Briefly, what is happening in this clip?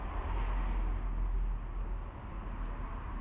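City street traffic on a wet road: a steady low rumble.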